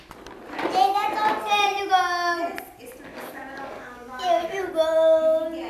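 A child singing in long, held high notes: one phrase from about half a second in, and another near the end.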